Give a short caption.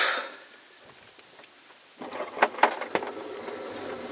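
A glider's take-off ground roll over grass.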